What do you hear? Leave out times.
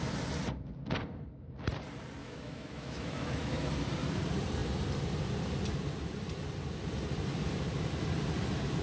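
Steady road and engine noise inside a moving vehicle's cab while driving along an open highway.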